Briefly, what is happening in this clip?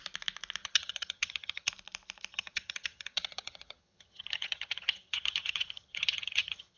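Typing on a Cannon Keys Chimera65 gasket-mount 65% keyboard with lubed Marshmallow linear switches, an FR4 plate and GMK keycaps.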